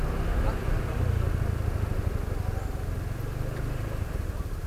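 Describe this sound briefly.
Road traffic with a steady low engine rumble, heard while moving through a busy street.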